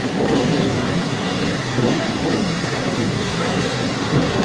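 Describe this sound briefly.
Diesel engine of a wheeled mobile crane running steadily as it lifts a load on its hook.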